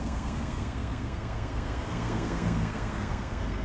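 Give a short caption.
Town street ambience: road traffic passing with a steady low rumble.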